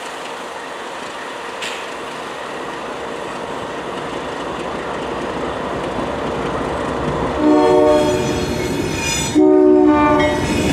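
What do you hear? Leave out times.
CSX freight train's lead GE ES40DC locomotive sounding its air horn in several blasts for a road crossing.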